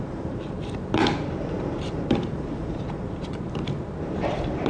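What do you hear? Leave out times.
Board-game cards being taken one by one off a handheld deck: quiet sliding of card on card with a few sharp card snaps.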